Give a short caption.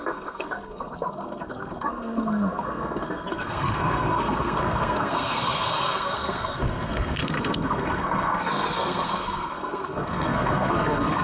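Scuba diver breathing through a regulator.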